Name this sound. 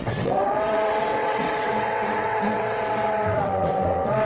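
steam whistle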